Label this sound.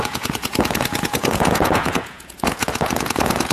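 paintball marker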